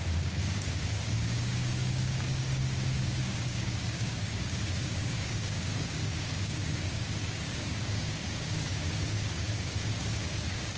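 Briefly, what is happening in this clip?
Steady rain of a sun shower: an even hiss with scattered drop ticks, over a constant low rumble.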